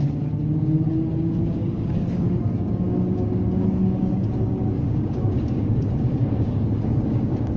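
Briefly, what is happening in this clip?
ZiU-682 trolleybus's traction drive whining over road rumble.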